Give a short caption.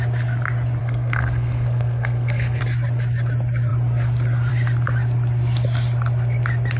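A small toothbrush scrubbing a Wire Fox Terrier puppy's teeth: soft scratching and small clicks, under a steady low hum.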